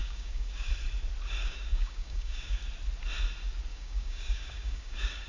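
A man breathing hard through his nose, a puff about every second, with a steady low rumble underneath.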